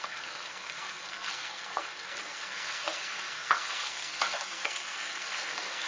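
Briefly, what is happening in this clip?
Marinated chicken pieces sizzling in hot oil with fried onions in a kadhai, being stirred and turned with a spatula; a steady frying hiss with scattered clicks of the spatula against the pan.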